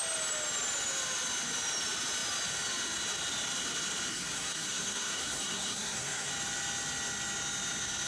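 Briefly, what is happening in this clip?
CH-47 Chinook's twin turbine engines running on the ground, a loud steady high-pitched whine heard from inside the open cabin.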